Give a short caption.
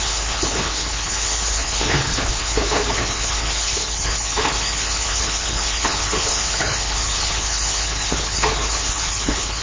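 Sliced onions and tomatoes sizzling in oil in a non-stick kadai.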